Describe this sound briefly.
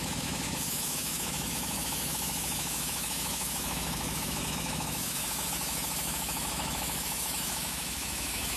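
Homemade bandsaw sawmill running steadily as its blade rips lengthwise through a teak log, a continuous machine drone with a high hiss from the cut.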